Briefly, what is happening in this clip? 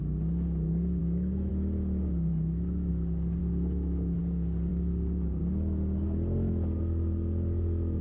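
Polaris RZR Turbo side-by-side's engine pulling up a dirt trail, heard from the driver's seat, its revs rising and falling with the throttle.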